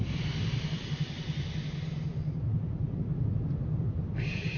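A person taking a deep breath close to the microphone: a long breathy inhale of about two and a half seconds, a pause, then a long exhale beginning near the end.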